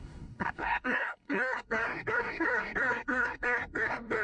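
Duck call blown by a hunter in a fast, even run of loud quacks, about three or four a second, growing denser in the second half as it keeps on to lure circling ducks back to the decoys.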